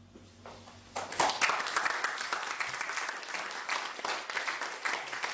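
Audience applauding, starting about a second in and carrying on steadily.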